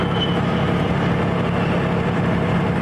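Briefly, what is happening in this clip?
Steady low engine drone at an even level.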